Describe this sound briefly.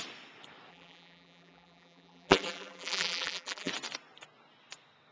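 Aerial fireworks from a Dominator 'Braggin' Rights' consumer firework bursting overhead.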